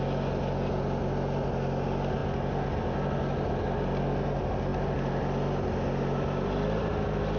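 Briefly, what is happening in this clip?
Craftsman riding lawn tractor's engine running steadily while the tractor is driven.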